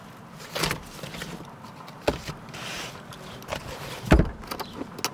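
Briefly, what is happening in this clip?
Rustling of plastic food packaging and scattered knocks and clicks as bacon and eggs are taken out of an ICECO portable fridge-freezer and its lid is handled.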